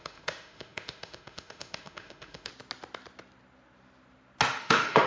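Tarot cards being shuffled by hand: a quick run of card flicks, about four or five a second, then a short lull. Near the end come three loud, sharp knocks close together, the loudest sounds here.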